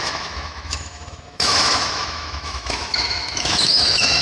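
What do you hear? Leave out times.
Badminton play.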